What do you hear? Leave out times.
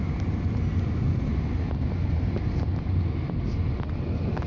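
Alishan Forest Railway narrow-gauge train running, heard from inside the carriage: a steady low rumble of wheels on rail and the train's running gear.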